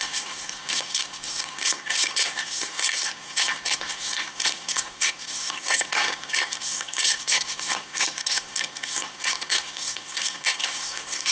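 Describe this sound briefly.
A pile of Jack O' Lantern Tarot cards being shuffled by hand.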